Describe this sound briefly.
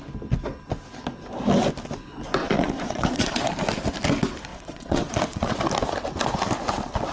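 Hands tearing open a cardboard trading-card box and crinkling the plastic-wrapped card packs inside.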